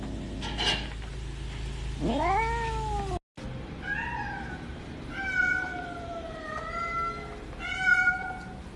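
Domestic cats meowing: one meow rising and falling in pitch, then after a brief break a cat calling out with a string of about five long, drawn-out meows, the last ones loudest. The owner takes these calls for the cries of a cat that thinks it has been left alone.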